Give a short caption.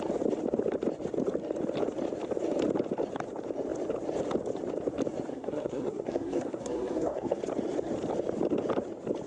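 Gravel bike riding fast over a rough trail covered in dead leaves and stones: a steady rush of tyre noise with many small rattles and knocks from the bike over the bumps.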